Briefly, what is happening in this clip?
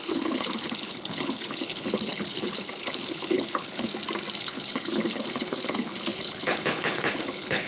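Kitchen sink tap running steadily, with a few short clinks and knocks of dishes being handled.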